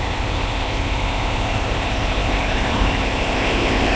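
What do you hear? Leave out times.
Tractor engines passing one after another on a procession, several in turn. Each swells louder as it comes past and fades as it goes, over a steady engine hum from the tractors following behind.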